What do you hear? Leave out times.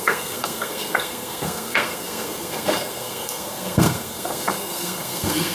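Hand screwdriver driving a wood screw into a small wooden block through a pre-drilled pilot hole: a run of short, irregular creaks and clicks as the screw turns.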